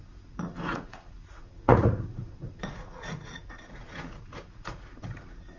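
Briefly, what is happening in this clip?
A metal bar knocking, prying and scraping at broken concrete floor screed, with chunks of concrete and rubble clinking and shifting.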